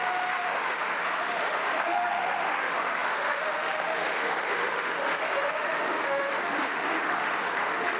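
Large audience applauding steadily and loudly, with a few voices calling out over the clapping.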